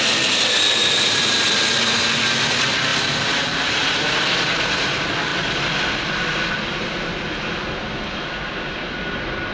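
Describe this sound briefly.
A large airplane's engines passing close by.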